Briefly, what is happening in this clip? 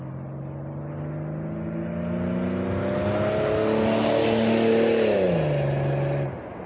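Jeep Cherokee XJ with a 2.5-inch side-exit exhaust and Nexus stainless muffler accelerating.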